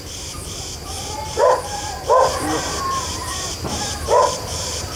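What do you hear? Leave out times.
A dog barking in scattered groups of short barks, over a steady, high, rapidly pulsing buzz.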